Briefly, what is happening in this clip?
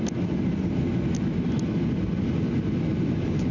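Steady cabin noise inside a Boeing 737-800 taxiing, its CFM56-7B engines at low taxi thrust under a constant hum. A few faint light ticks come through now and then.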